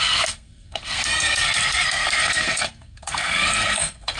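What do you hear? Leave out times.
Small electric drive motors and plastic gearboxes of a 1:32 RC T-90 toy tank whining in short bursts, their pitch wavering, as the tank turns in place.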